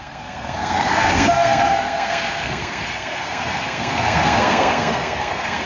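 A high-speed express train hauled by a WAP-7 electric locomotive, with LHB coaches, passes close by: a rushing roar of wheels and air. It is loudest as the locomotive goes by about one and a half seconds in, then settles into the steady rush of the coaches going past, swelling again midway.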